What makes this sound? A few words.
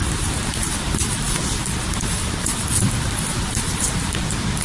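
knitting needles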